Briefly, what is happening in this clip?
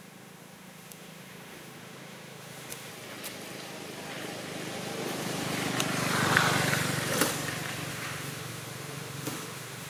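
A motor vehicle passing by.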